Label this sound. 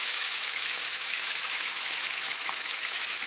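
frying food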